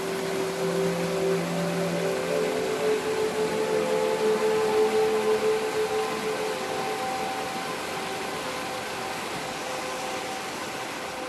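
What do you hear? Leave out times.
River water rushing over rocks and a flooded causeway.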